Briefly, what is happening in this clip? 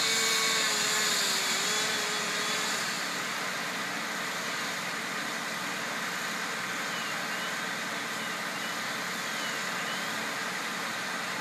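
Steady drone of a fire engine's motor running.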